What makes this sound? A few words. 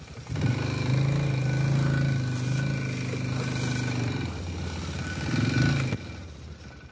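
motorcycle engine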